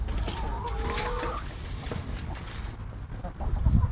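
Chickens clucking, with one bird giving a single held call lasting about a second near the start, amid scattered short clicks and rustles.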